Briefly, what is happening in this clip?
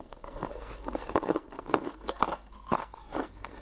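Close-miked ASMR eating: a person biting into and chewing hard, crunchy chunks of food, a dense run of sharp crackling crunches with no pause.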